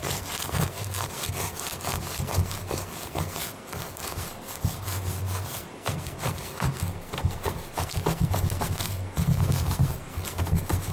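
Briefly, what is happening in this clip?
Very long stiletto nails scratching and rubbing through hair and over the scalp: a quiet, continuous crackle of many fine scratches, with soft low bumps as the hands move over the head.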